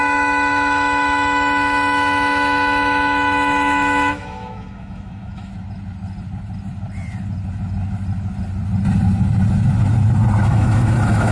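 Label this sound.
train horn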